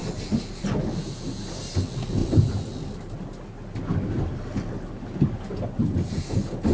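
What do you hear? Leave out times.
Boat underway at trolling speed: twin outboard motors running as a steady low rumble, with irregular knocks and thumps of the hull on the chop.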